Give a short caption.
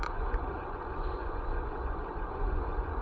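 Steady travel noise from a vehicle moving along an asphalt road: tyre and wind rumble on the mounted camera's microphone, with scattered light clicks and rattles.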